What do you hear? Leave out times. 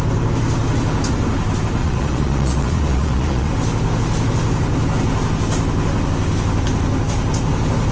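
A boat's engine running steadily with a constant low drone, with a few faint ticks and knocks.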